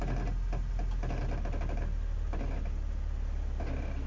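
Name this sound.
vehicle engine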